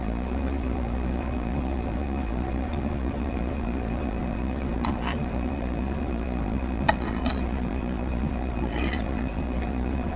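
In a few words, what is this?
spoon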